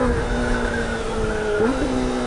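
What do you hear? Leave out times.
Kawasaki inline-four sportbike engine running under way at steady revs.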